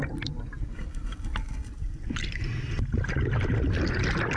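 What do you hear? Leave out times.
Scuba diver breathing through a regulator, heard underwater.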